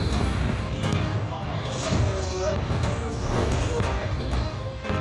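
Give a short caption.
A basketball being dribbled on a hardwood gym floor, repeated bounces, with voices talking in the background.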